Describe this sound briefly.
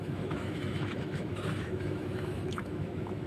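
Close-miked eating sounds: a person chewing mouthfuls of nasi lemak with sambal and fried cow lung, with soft mouth clicks and a metal spoon scraping rice off a banana leaf, over a steady low hum.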